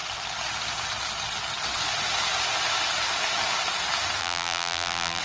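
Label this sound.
frying food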